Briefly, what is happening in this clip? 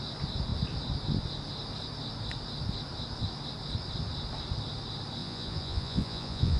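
Insects, cricket-like, chirring steadily in a fast pulsing trill at two high pitches.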